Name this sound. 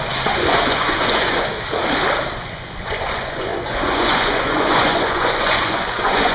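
wading water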